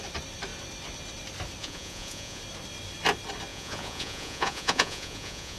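Scattered light clicks and taps of hands and screws working inside a Fractal Design Core 1000 PC case as the motherboard is screwed in. A sharper click comes about two and a half seconds in and two more close together about four and a half seconds in.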